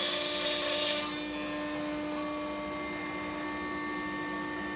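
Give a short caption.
CNC router spindle milling a wooden workbench top: a steady machine whine over continuous cutting noise.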